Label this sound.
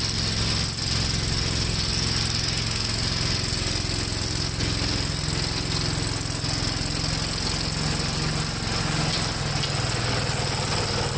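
walk-behind tractor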